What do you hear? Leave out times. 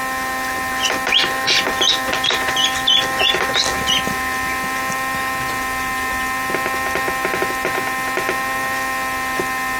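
Newly hatched Indian Runner × Khaki Campbell duckling peeping.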